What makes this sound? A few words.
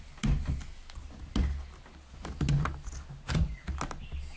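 bucket lid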